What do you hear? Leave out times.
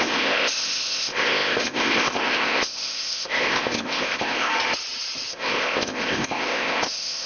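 Automatic rotary dropper-bottle filling and capping machine running.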